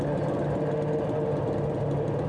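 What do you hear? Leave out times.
Engines of several small winged sprint cars running together in a steady, layered drone on a dirt oval.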